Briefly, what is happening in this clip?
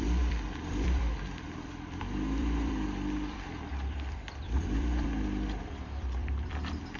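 Small SUV's engine running at low speed while reversing a boat trailer, its pitch rising and falling again and again as the driver works the throttle, over a steady low rumble.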